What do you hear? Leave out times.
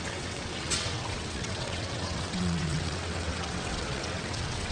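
Steady rain falling.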